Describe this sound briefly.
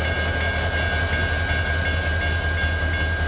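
CN diesel freight locomotives rolling slowly past close by, their engines giving a loud, steady low drone with a constant high whine on top, mixed with the noise of wheels on the rails.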